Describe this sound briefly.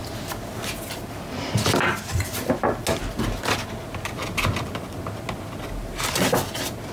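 Paper being handled on a cutting mat: cardstock rubbed and smoothed by hand and slid about, with scattered taps and clicks.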